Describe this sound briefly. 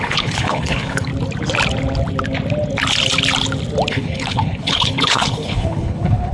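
Splashing and sloshing in shallow water as a hand grabs at a large silong catfish struggling at the surface, with several sharp splashes.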